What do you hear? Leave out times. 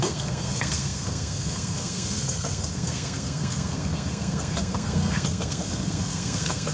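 A steady low, engine-like hum, such as a motor running nearby.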